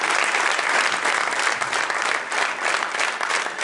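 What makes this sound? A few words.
applause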